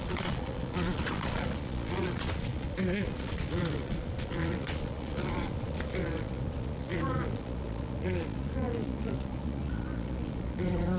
Durante Park, Longboat Key, Florida, USA - Battling Ibises
Two American White Ibises battling while foraging for food. They then return to pecking at the ground for insects.
Florida, United States, 24 March